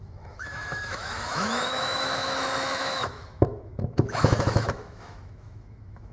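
Cordless drill-driver working at a stuck screw: the motor spins up with a rising whine, runs steadily for a couple of seconds and cuts off, then gives a few short bursts before stopping, as its lithium battery goes flat.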